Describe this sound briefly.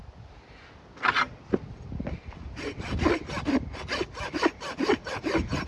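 Farrier's hoof rasp drawn back and forth across the bottom of a freshly trimmed horse hoof, levelling it.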